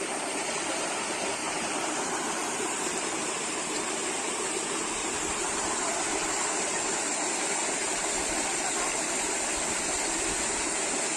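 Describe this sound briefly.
Steady rushing of a mountain stream cascading over boulders into a rock pool.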